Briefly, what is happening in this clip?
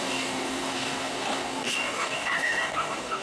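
Speedboat engine running steadily on open water.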